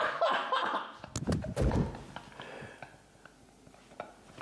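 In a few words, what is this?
laughter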